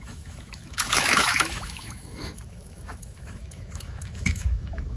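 A hooked crappie splashing at the water's surface as it is lifted out beside the boat: one short, loud splash about a second in, followed by a few small clicks and rustles as the fish is handled on the line.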